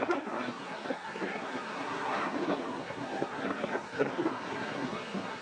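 Wind buffeting the microphone over many distant voices of players and spectators calling and talking across an open field, with a louder gust right at the start.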